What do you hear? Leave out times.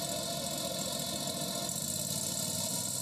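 Steady loud background noise of a large exhibition hall, a constant din with no distinct events.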